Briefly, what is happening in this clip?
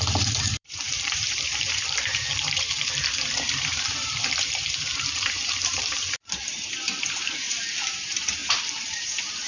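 Chicken pieces deep-frying in hot oil: a steady sizzle full of small crackles and pops.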